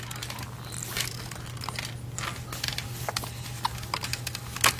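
Light clicks and rustling as a toddler handles a baby bouncer's fabric-covered toy bar, working it loose from its plastic socket, over a steady low hum.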